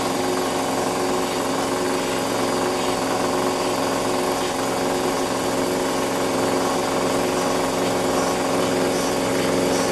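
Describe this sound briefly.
Milling machine spindle running steadily while an end mill cuts a chamfer along the edge of a metal block.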